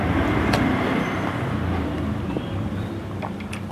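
A motor vehicle engine running, a low steady hum that gets quieter over a few seconds. A sharp click comes about a second in, and a few light clinks of spoons on plates near the end.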